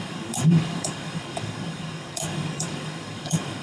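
Computer mouse clicking: about six or seven sharp single clicks at uneven intervals, with a short low thud about half a second in.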